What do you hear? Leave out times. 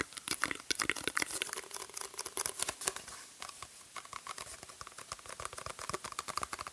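A sponge squeezed and scrunched close to the microphone for ASMR: a dense, irregular crackling and squelching.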